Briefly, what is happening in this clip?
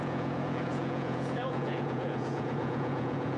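A tank's freshly started engine running loudly at a steady, unchanging pitch, with voices raised over it now and then.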